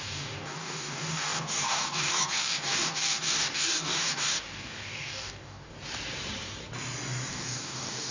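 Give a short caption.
Hand sanding of a rusty steel kukri blade.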